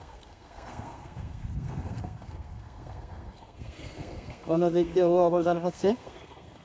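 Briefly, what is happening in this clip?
Wind rumbling on the microphone over water.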